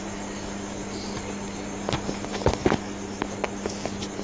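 Fingers handling the phone that is recording, giving several short sharp clicks and taps in the second half over a faint steady electrical hum.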